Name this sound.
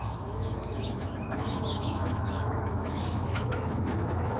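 pigeon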